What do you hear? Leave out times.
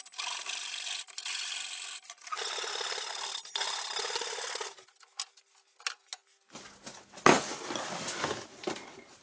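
Handsaw cutting across a teak board in steady back-and-forth strokes.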